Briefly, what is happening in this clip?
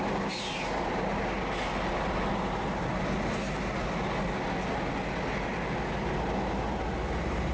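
Heavy-vehicle engine and road noise running steadily.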